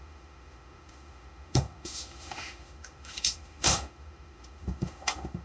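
A pen being capped and set down on a cutting mat: a few sharp clicks, the loudest about three and a half seconds in, then softer knocks as it is laid down, over a faint low hum.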